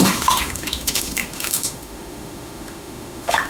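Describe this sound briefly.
Chicken barley soup being ladled from a pot into a bowl.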